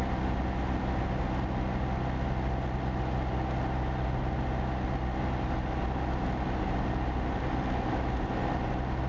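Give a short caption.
Cessna 172P's four-cylinder Lycoming engine and propeller running steadily on approach to landing. It is heard as an even, loud drone inside the small cabin.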